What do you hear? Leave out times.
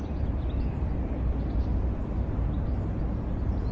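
City park ambience: a steady low rumble of distant traffic with small birds chirping on and off over it.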